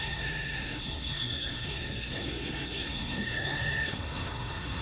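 Small robot's electric drive motors whining steadily as it drives up and climbs onto a box step; the whine stops about four seconds in.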